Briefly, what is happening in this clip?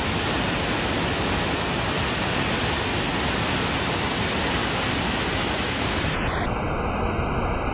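Tall waterfall cascading in tiers over rock: a loud, steady rush of falling water.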